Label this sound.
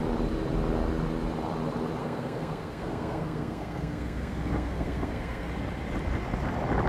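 engine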